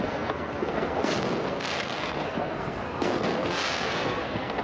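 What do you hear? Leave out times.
Aerial fireworks bursting overhead.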